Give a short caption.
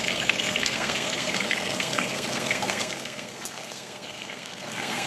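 Pieces of fish sizzling and crackling in hot oil in a frying pan, a steady fizz full of small pops.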